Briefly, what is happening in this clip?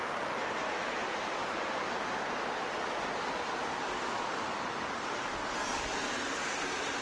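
Exhaust note of a 2014 Honda CBR500R's parallel-twin engine through a MIVV Suono slip-on muffler with its dB killer fitted, idling steadily, heard close to the muffler.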